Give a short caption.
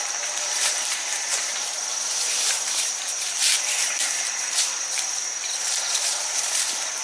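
A steady high-pitched insect trill runs throughout, with scattered short crackles and snaps of plants being handled and picked by hand.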